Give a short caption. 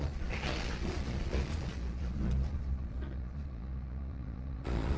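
Vehicle engine running, heard from inside the cab as a steady low drone with rattles and knocks.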